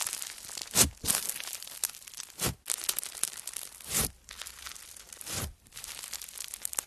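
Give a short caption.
Hands squeezing and pressing green floam (foam-bead slime), giving dense crackling and crunching from the tiny beads. It comes in spells with short pauses between, and a few louder pops stand out among them.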